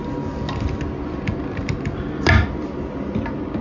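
A screwdriver clicking and scraping against the head of a rusted toilet-seat hinge bolt, the corrosion holding it frozen in place. There are small scattered ticks throughout, and one loud, brief sharp sound about halfway through.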